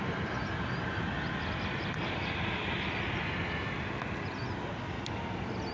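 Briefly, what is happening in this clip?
Distant business jet's engines whining and rushing as it comes in to land.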